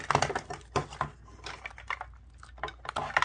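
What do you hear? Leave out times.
A small printed plastic packet crinkling and clicking in the fingers as it is handled, with irregular sharp taps and rustles and no steady rhythm.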